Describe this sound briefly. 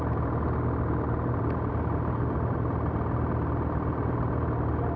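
Ski-Doo Gen 4 850 snowmobile's two-stroke engine running at a steady, even speed as a constant drone.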